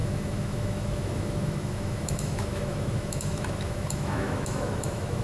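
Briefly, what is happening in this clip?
Computer mouse clicking, irregular single clicks and quick runs of two or three, over a steady low hum.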